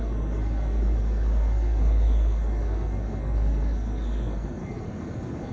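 Wind rumbling on the microphone with a steady outdoor hiss. The rumble swells and cuts off suddenly about four and a half seconds in, and a few faint, short, high falling chirps sound through it.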